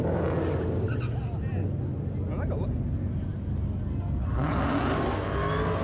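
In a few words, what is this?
car engine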